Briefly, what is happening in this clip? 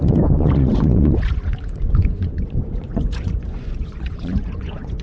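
Wind rumbling on the microphone over water lapping and splashing against the hull of a small outrigger boat drifting at sea.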